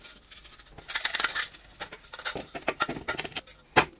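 Brush strokes applying liquid phosphoric-acid rust remover to a rusty steel vacuum-cleaner housing, irregular and scratchy. A single sharp knock comes near the end.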